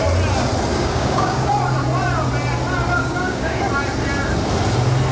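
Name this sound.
combine engine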